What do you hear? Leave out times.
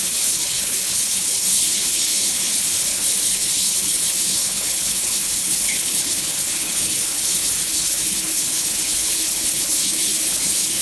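Steady hissing from workshop machinery.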